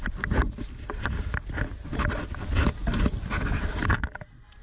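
Metal safety-lanyard clips clinking and scraping as they slide along a steel safety cable, with irregular clicks throughout. Under them runs a low rumble of wind and handling noise on the microphone, which drops away briefly near the end.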